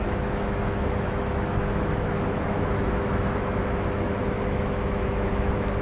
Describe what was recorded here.
audio_bialystok soundscape, the sound of power generator, at the galery located in the former power plant